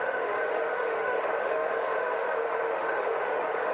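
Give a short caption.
Diesel engine sound from sound-equipped model locomotives, SoundTraxx Tsunami decoders playing through their small onboard speakers: a steady, tinny engine drone with no deep bass as the units run.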